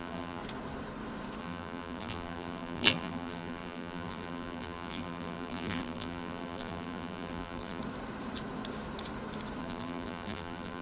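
Small metal hardware handled in the fingers: a steel T-plate, bolt and plastic screen-door roller being fitted together, giving scattered light clicks and clinks, with one sharper clink about three seconds in. A steady low hum runs underneath.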